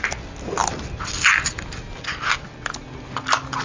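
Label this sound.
handling noise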